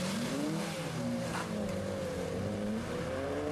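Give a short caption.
A string of cars accelerating away one after another, their engines revving up in rising sweeps and dropping back at each gear change.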